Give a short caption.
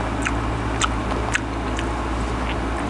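Close-up chewing of firm, half-ripe mango slices.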